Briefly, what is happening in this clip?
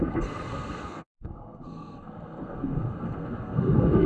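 Scuba diver breathing through a regulator underwater: hissing inhalations alternating with gurgling rushes of exhaled bubbles, two breaths.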